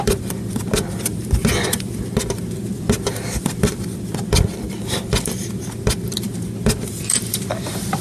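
A small ball being batted back and forth by hand on a wooden shelf, giving short, sharp taps about once every three-quarters of a second.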